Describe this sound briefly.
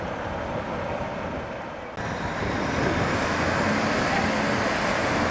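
A train running through the station.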